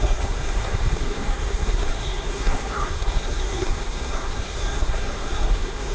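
Footsteps on an asphalt country road with wind rumbling on the microphone. Faint high trills and a few soft chirps sound in the background.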